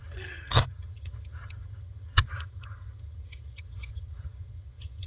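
A heavy thump about a second in and a sharper knock a second and a half later, among light scattered clicks and ticks.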